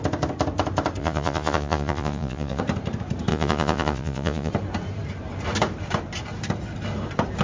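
Two metal spatulas chopping and scraping fast on a stainless-steel ice cream cold plate, working pieces into the freezing ice cream base: a quick run of metallic clicks and taps, many a second, over a steady low hum.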